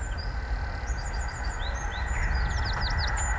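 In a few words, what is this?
birds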